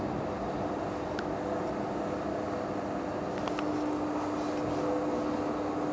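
Steady hum and whir inside an Otis traction elevator car, with a low steady tone and a couple of faint clicks.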